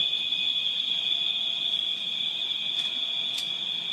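Building fire alarm sounding a steady, unbroken high-pitched tone, with two faint clicks about two and a half seconds in.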